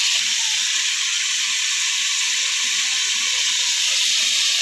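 Covered metal wok on a wood-fired stove giving a steady, unbroken hiss of steam and sizzling.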